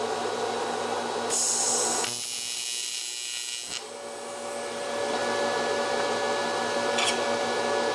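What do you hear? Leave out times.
TIG welder's AC arc on aluminum buzzing steadily.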